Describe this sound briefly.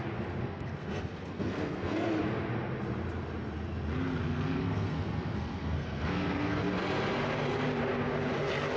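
Monster truck's supercharged V8 revving hard over and over, its pitch rising and falling with the throttle.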